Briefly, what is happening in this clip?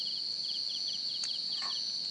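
Forest insect chorus.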